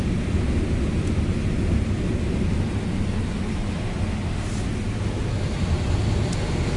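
Combine harvester running in a cornfield while unloading corn into a grain cart alongside: a steady low rumble of engine and machinery.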